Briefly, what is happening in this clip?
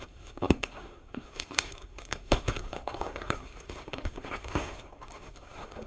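A sharp knife slitting packing tape and cardboard on a shipping box, with the tape tearing and crinkling as it is worked loose.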